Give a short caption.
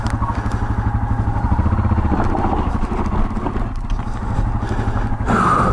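Yamaha XT600E's single-cylinder four-stroke engine idling steadily while the bike stands stopped on a loose, rocky climb. A few short knocks and scrapes break in now and then.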